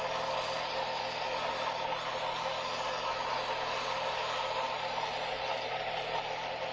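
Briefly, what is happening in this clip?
Vitamix blender motor running steadily at low speed, churning a thick macadamia nut paste that is being pushed down into the blades with a tamper.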